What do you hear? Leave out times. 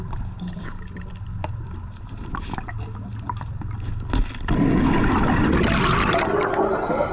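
Scuba diver breathing through a regulator underwater.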